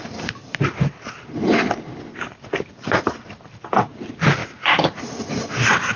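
Plastic epoxy jugs and a plastic measuring cup being handled: a scattering of short, irregular clicks and knocks with some rustling as a jug is lifted and its cap taken off.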